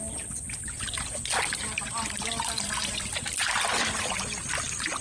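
Water splashing in two short bursts, about one and a half seconds in and again near four seconds, over a low steady background, with faint voices.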